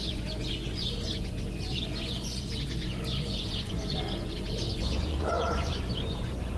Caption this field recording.
Cafe em Barca dAlva, Douro, Portugal. Mapa Sonoro do rio Douro. Caffe in Barca dAlva, Douro, portugal. Douro River Sound Map